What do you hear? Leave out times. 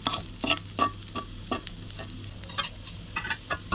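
Metal spatula scraping and tapping against a karahi, many quick irregular strokes, as minced Bombay duck (loitta fish) is stir-fried dry into jhuri, with a light sizzle from the frying.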